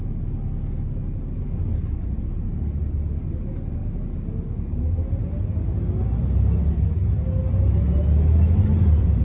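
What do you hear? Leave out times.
Double-decker bus's diesel engine heard from the upper deck.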